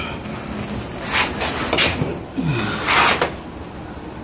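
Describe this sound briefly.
Wooden frame parts of an antique sideboard knocking and scraping as its glued joints are pushed and fitted together: scattered knocks.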